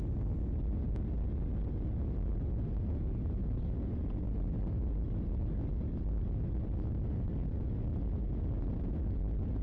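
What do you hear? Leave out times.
Steady, deep noise of jet engines and rushing air inside the cabin of a Ryanair Boeing 737 on landing approach with its flaps down, loud and unchanging throughout.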